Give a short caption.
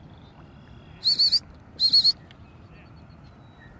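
A bird calling.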